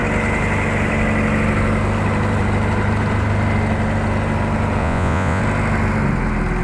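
Anchovy fishing boat's engine running steadily while the boat is under way, a low even hum heard from on deck. Its tone shifts slightly near the end.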